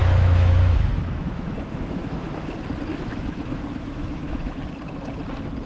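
Tow boat's motor running under power, then eased back about a second in after the rider falls. It settles to a quieter, steady run with water noise around the hull.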